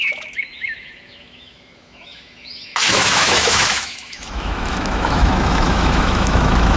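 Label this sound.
outdoor ambience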